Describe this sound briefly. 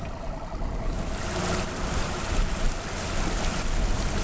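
Mercury Pro XS 250 outboard motor running, on a freshly replaced powerhead being broken in, as the boat moves over choppy river water, with a steady hum over a low rumble.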